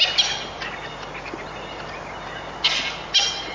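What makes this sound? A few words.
animal call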